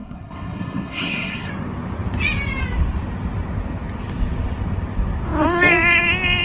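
Munchkin cat meowing: two short mews that fall in pitch, then a longer, louder meow held at an even pitch near the end.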